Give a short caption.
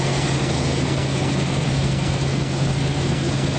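Helicopter in flight heard from inside the cabin: the rotor and engine make a loud, steady low drone with a strong constant hum.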